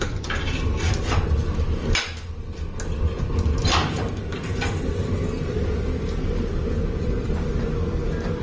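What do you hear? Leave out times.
Metal clanks and knocks as the burning pan of a drip-feed waste-oil heater is pushed into place and locked to the dripper tube.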